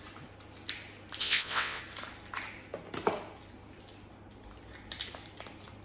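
Boiled shellfish shells cracked and pulled apart by hand, with two clusters of crackling snaps about two seconds and three seconds in, and soft wet squishing between.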